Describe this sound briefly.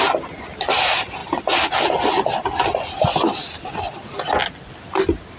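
Cardboard box and white packing material being handled and slid apart: irregular crinkling, rustling and small taps and clicks of packaging.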